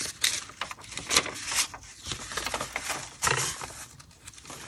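Rustling and crackling of old paper pages being handled and leafed through, in a run of short, irregular scuffs and taps.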